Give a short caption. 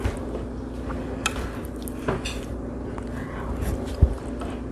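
A metal spoon clinks and scrapes against a ceramic plate as cheesy grits are scooped and eaten, with scattered sharp clicks.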